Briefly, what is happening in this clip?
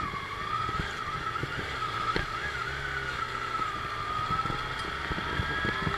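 Motorcycle engine running at low speed as the bike pulls away and rolls slowly, with a high whine that wavers in pitch and a few light knocks.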